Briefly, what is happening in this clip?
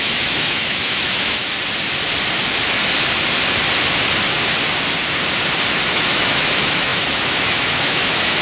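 Steady rushing of a large alpine waterfall, the Lehner Wasserfall, close by: a dense, even wash of falling water with no let-up.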